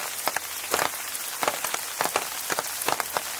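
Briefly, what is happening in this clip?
Steady rain falling.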